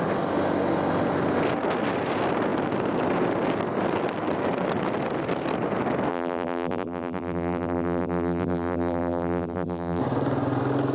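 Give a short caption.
Small off-road buggy's engine running hard under way.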